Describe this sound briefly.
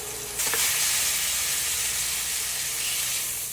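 Food sizzling in a hot frying pan.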